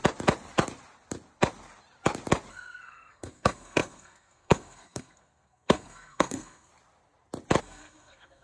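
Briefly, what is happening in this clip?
Fireworks going off: a run of sharp bangs and crackles at irregular intervals.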